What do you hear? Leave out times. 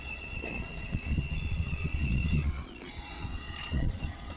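Children's electric ride-on Mercedes G63 toy car driving over rough concrete, with irregular low rumbling throughout.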